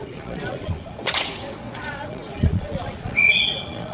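A single sharp crack about a second in, a ball hockey stick striking the plastic ball, then near the end a short high whistle blast from the referee.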